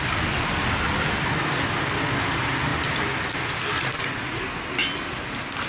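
Kittens scuffling and playing on a dirt floor: faint, scattered scratches and taps over a steady low background rumble.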